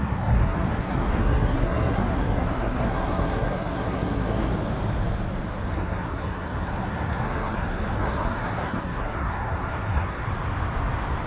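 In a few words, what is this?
traffic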